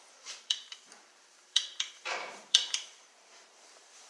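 Old metal elevator part being handled: about five sharp metallic clinks and knocks, with a short scraping rub a little past halfway.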